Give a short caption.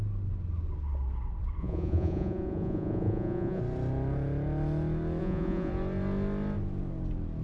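A 2016 Scion FR-S's 2.0-litre flat-four, fitted with Tomei unequal-length headers and a Manzo cat-back exhaust, heard from inside the cabin being driven hard at an autocross. The revs swing up and down repeatedly.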